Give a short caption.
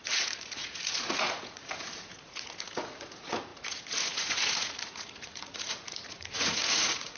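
Clear plastic bag crinkling and rustling in irregular handfuls as hands unwrap a pistol from it.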